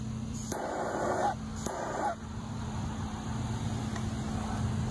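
Handheld propane torch burning steadily as its flame scorches a wooden knife handle, with a couple of brief louder bursts of handling noise in the first two seconds.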